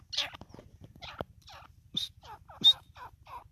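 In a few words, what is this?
francolin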